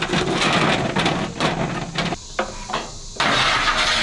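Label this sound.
wire scraping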